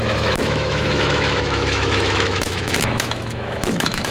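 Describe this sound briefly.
Propeller aircraft engines running, a loud steady drone whose pitch slowly rises and falls.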